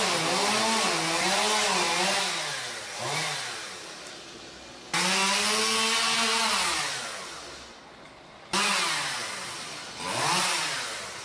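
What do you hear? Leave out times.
Stihl two-stroke chainsaw cutting through logs: revved to full speed in several bursts, its pitch wavering up and down as the chain bites into the wood. It drops back to a steady idle between cuts.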